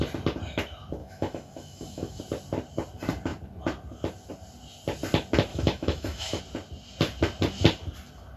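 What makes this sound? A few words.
clicks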